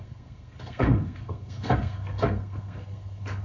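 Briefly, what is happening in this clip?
Hydraulic floor jack being let down under the front of a car.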